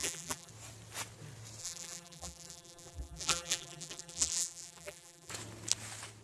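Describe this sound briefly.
Wood campfire crackling, with a scatter of sharp pops.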